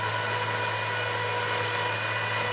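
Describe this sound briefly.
Claas Jaguar 960 self-propelled forage harvester working under load, chopping triticale and blowing it into a trailer, with a tractor running alongside: a steady, unbroken machine drone with several held tones.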